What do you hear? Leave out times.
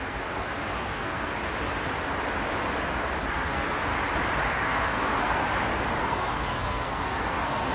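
JR Freight container train hauled by an EF200 electric locomotive approaching: a steady rushing noise of wheels on rail.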